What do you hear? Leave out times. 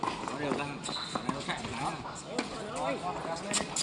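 Tennis balls struck by rackets and bouncing on a hard court, a scattered run of sharp knocks during a doubles rally.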